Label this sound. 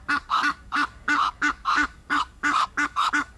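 goose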